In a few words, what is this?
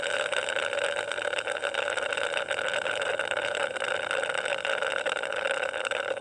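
straw slurp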